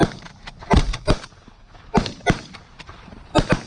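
Several shotguns firing a ragged volley of about eight shots, some in quick pairs, each a sharp crack.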